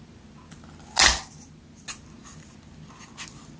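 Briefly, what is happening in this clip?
A few separate sharp knocks and clicks.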